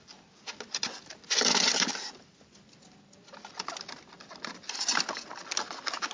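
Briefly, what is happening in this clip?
Baby guinea pigs moving about in a cardboard box, making irregular scratchy rustling in bursts.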